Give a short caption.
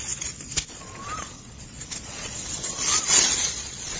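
Dry twigs and brush snapping and crackling, with leaves rustling, as someone cuts and pushes into dense scrub: many sharp cracks.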